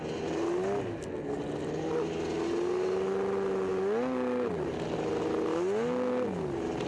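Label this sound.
engine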